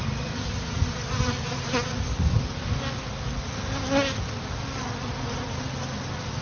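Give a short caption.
Honey bees humming steadily around an open hive, with a few faint knocks of wooden frames being handled.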